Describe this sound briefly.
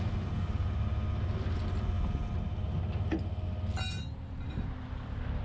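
Peterbilt 337 rollback tow truck's diesel engine running steadily. Over it, steel chain and rigging hardware clink and clank several times as the winch line and chains are hooked up on the deck.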